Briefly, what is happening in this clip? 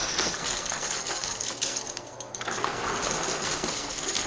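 Casino chips and quarters clattering across a coin pusher's playfield as a tall chip tower collapses onto it.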